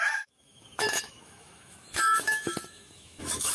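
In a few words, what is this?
digging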